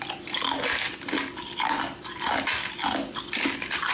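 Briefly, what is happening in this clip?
Hard clear ice cubes being bitten and chewed.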